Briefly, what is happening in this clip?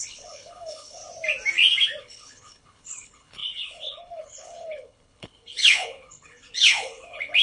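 Caged red-whiskered bulbul singing short, bright chirping phrases at irregular intervals.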